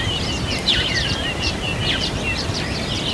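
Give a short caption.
Many birds chirping together: a dense, continuous chorus of short, high, overlapping calls.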